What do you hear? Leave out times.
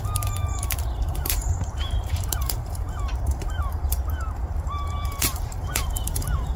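Wood fire burning down to embers in a perforated metal drum fire pit, crackling with frequent sharp pops over a steady low rumble. Small birds chirp repeatedly in the background.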